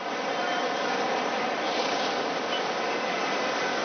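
Sea surf breaking against a seawall, a steady loud rushing noise, mixed with road traffic passing along the seafront.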